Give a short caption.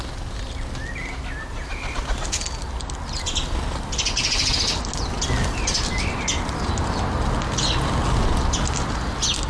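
A flock of house sparrows chirping busily, many short overlapping chirps with a few louder spells, along with wing flutters as birds fly in and out.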